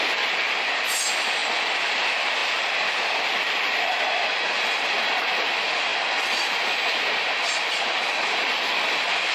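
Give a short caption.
Covered hopper cars of a freight grain train rolling past: a steady noise of steel wheels on rail, with scattered clicks and clacks as the wheels cross rail joints.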